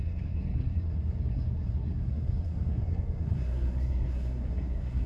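Steady low rumble of a car driving slowly on a narrow gravel road, heard from inside the cabin. About three and a half seconds in, the low drone changes slightly and a faint hiss comes up.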